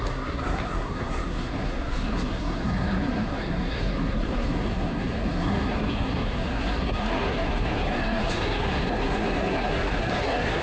Taipei main Station, Taipei City - In the MRT station